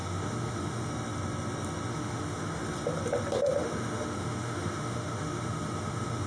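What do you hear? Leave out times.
Steady low hum of room tone, broken by a few brief faint clinks and knocks.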